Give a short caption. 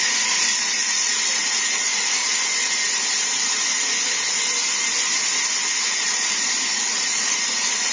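Sawmill band saw running and cutting mango wood planks.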